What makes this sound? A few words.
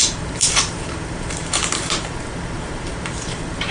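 electrode pad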